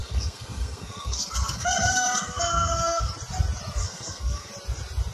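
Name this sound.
rooster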